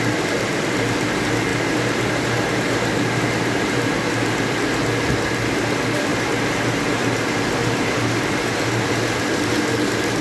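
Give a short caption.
High-speed needle looms running at full speed while weaving narrow webbing tape: a loud, steady machine noise with constant high tones over it and no let-up.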